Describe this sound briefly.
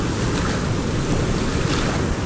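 River water rushing steadily, with wind buffeting the microphone. A few short, sharper sounds stand out now and then.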